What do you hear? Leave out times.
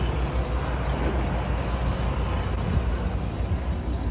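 Yellow Volvo city buses running and manoeuvring close by at a bus terminal: a steady, loud engine rumble mixed with traffic noise.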